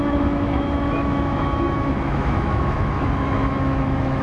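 Running sound inside the motor car of a JR East E531-series electric train at speed: a steady rumble of wheels on rail under a steady whine from the traction motors and gears, holding nearly constant pitch.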